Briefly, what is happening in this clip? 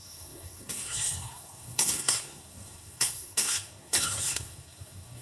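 A spatula stirring and scraping against a stainless steel wok while sliced celtuce and scrambled egg stir-fry with a steady sizzle. The strokes come in two runs of quick, sharp knocks, with only the sizzle between them.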